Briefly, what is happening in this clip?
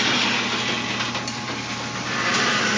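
Chamberlain garage door opener running as the sectional door rolls up: a steady motor hum with the noise of the moving door.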